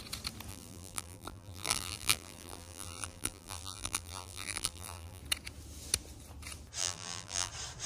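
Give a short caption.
A steel knife blade scraping and shaving thin curls off a wooden stick in repeated short strokes, over a steady low rumble.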